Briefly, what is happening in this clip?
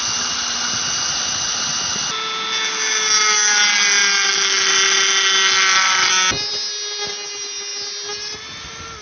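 Light taps and clicks of metal being handled on a workbench.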